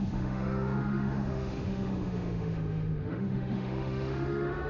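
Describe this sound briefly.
Yamaha MT-07's 689 cc parallel-twin engine running through a full Mivv aftermarket exhaust while riding.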